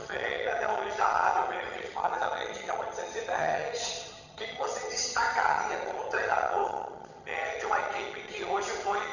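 A reporter's voice asking a question in Portuguese, speaking steadily with short pauses; it sounds thin, lacking bass, as if heard over a remote line.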